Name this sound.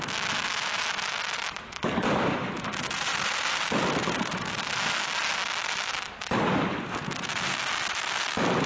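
firework cake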